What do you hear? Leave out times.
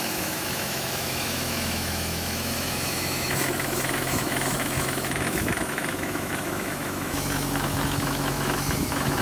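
Bench grinder running with rusty cast-iron hand plane parts pressed against its spinning wheel to clean them.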